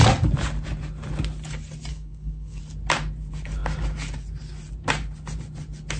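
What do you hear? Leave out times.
Tarot cards being shuffled by hand.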